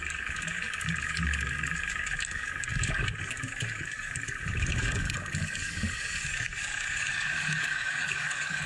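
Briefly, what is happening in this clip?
Underwater sound of a scuba diver's regulator.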